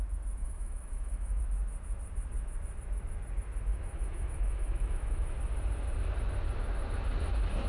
Escher Str., Nippes, Köln - near train underpass, between the tracks, night ambience
Köln Nippes, small road between the tracks, night ambience /w crickets, trains
(Sony PCM D50, Primo EM172)